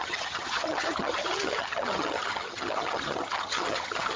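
Two people wading through shallow floodwater: repeated splashing and sloshing of legs pushing through the water.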